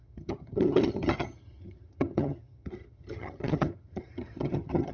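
Cardboard shoe boxes being handled and opened: a string of knocks, taps and rubbing as lids are lifted and boxes shifted, with a sharp knock about two seconds in.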